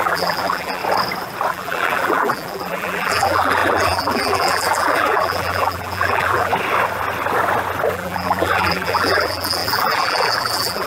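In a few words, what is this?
water and reel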